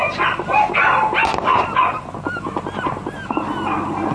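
Several toy poodle puppies whimpering and yipping: many short, high calls that overlap and come one after another.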